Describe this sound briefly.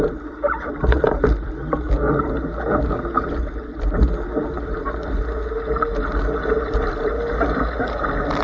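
Water rushing and splashing past the hull of a Blaze sailing dinghy driven hard in strong wind, with wind on the microphone and a steady hum.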